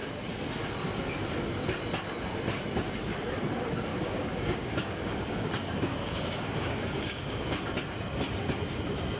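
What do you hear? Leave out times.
A train running past on the track, its wheels clattering steadily over the rail joints.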